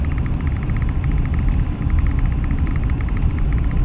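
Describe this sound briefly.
Inside a moving car: steady low engine and road rumble, with artificial rain from the rigged car spattering on the windshield and roof.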